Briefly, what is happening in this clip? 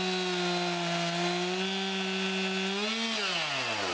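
Stihl chainsaw in a chainsaw mill, fitted with ripping chain and ripping lengthwise through a red oak log.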